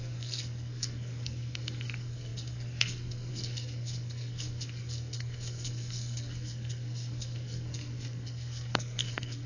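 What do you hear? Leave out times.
Light clicks and taps of Yorkie puppies' claws on a hardwood floor and of toys being knocked about.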